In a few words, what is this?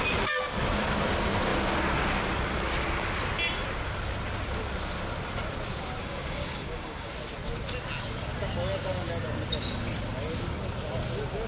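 vehicle horn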